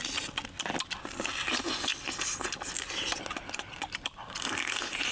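Wet sucking and slurping of cooked crab meat and roe from the shell, with many sharp crackles and clicks of shell and mouth throughout.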